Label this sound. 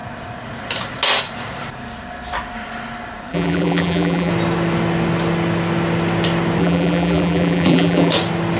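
hand blender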